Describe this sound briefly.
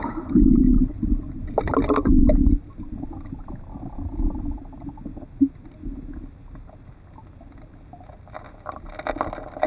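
Muffled sloshing and splashing of lake water churned by an Entlebucher mountain dog's paddling legs, heard from a camera in an underwater housing just below.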